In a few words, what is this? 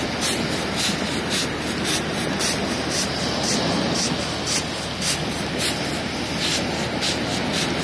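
footsteps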